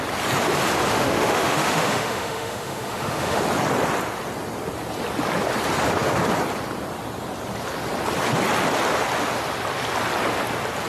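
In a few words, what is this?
ocean waves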